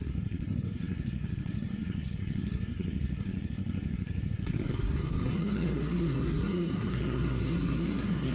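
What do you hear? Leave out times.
John Deere 737 zero-turn mower's engine running.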